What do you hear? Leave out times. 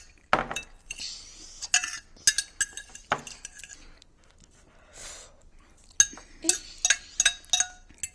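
A metal fork and spoon clinking and scraping against glass bowls and a plate during eating: clusters of sharp, ringing clinks.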